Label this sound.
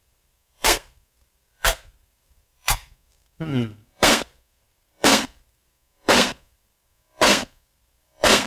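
drum sample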